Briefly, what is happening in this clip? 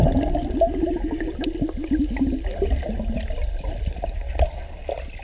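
Water heard underwater by a submerged camera.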